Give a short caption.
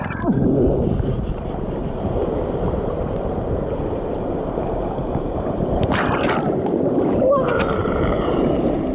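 Shallow seawater sloshing and lapping around people wading, with wind on the microphone.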